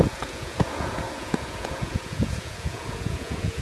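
Wind buffeting a phone's microphone outdoors: irregular low rumbles and bumps, with a few small handling knocks as the phone is moved.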